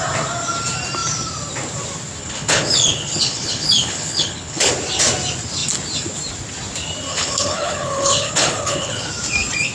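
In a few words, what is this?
birds and chewing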